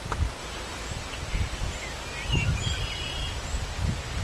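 Wind buffeting the microphone in gusts, with a few faint bird chirps in the middle.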